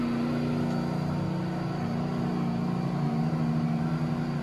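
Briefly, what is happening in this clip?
Lifted trucks' engines held at high revs under full load as they pull against each other in a tug-of-war.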